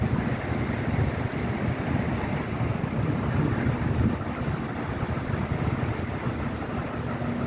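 Steady, low outdoor city background noise: the rumble of distant traffic, with a faint hum.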